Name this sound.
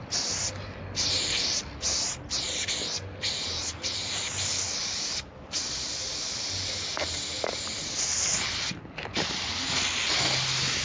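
spray paint can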